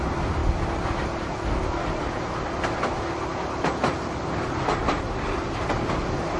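Open-air rail cart running along old track: a steady rolling rumble, with the wheels clicking over rail joints in close pairs every second or so.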